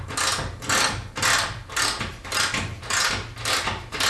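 Hand ratchet wrench clicking in short repeated strokes, about two a second, while fastening the newly fitted radiator.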